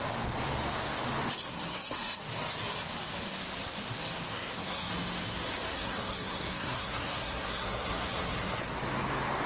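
Outdoor street ambience: a steady rushing noise, with a few brief knocks about one and a half seconds in.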